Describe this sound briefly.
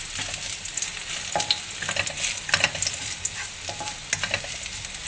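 Chopped garlic sizzling in hot oil in a non-stick wok, stirred with a plastic spatula that scrapes and taps against the pan.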